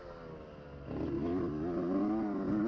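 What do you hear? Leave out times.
Two-stroke single-cylinder engine of a 2001 Honda CR125R motocross bike revving hard in repeated bursts, its pitch climbing and dropping as the throttle is opened and shut, with quieter stretches between bursts.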